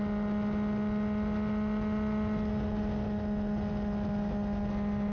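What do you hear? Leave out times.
Yamaha Tracer 900's inline-three engine pulling at motorway speed.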